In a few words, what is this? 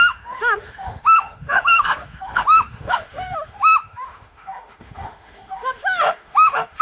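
dog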